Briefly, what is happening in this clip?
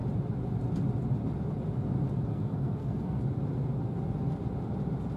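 Cabin noise of an E4 series double-decker Shinkansen running at speed.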